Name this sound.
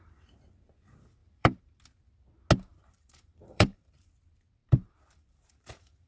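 hand tool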